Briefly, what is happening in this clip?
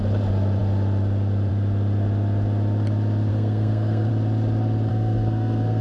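Honda Gold Wing motorcycle engine pulling away and accelerating, its pitch climbing in three runs with a sharp drop at each upshift.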